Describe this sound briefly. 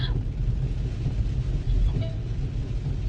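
Steady low road and tyre noise inside a car's cabin at freeway speed on a rain-soaked road, with water spray and rain on the car.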